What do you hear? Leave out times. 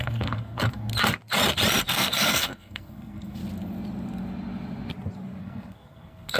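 Cordless impact wrench with a 10 mm socket running in several short bursts as it hammers out the bolts holding a car's plastic undertray.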